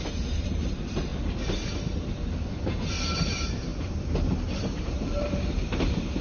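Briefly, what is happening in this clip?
A passenger train's steel wheels running on the rails, heard from on board.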